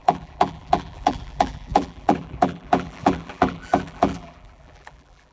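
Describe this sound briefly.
A hammer driving a nail into wood.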